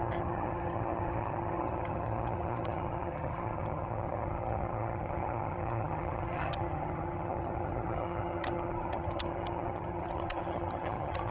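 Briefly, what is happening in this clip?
Passenger train passing close by the platform.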